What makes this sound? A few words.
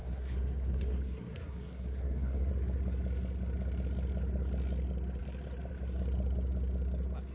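boat engine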